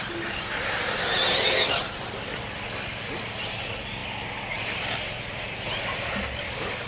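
1/8-scale electric RC buggies racing on a dirt track: a rushing hiss of motors and tyres tearing at the dirt that swells as a buggy passes close and cuts off sharply about one and a half seconds in, then a steadier, fainter hiss from cars further round the track, with a single sharp click near the end.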